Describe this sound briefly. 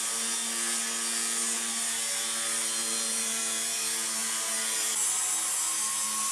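Angle grinder with a cutting disc cutting through steel sheet, a steady loud whine.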